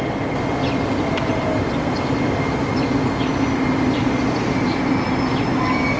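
JR Kyushu 817 series two-car electric train approaching the station, its running noise a steady low rumble growing slightly louder as it nears. Thin high wheel or brake squeal starts about five seconds in as it slows to stop, with scattered bird chirps throughout.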